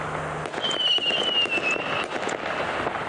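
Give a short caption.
Fireworks going off: a fast, irregular string of sharp cracks and bangs.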